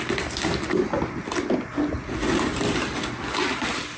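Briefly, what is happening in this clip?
Painter's tape and duct tape being peeled off a motorcycle fairing as one taped template: irregular crackling and sticky tearing as the tape comes away.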